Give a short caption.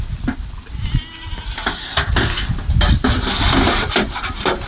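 Goat kids bleating as they clamber in and around a metal wheelbarrow, with scattered knocks and clatter from their hooves on the barrow.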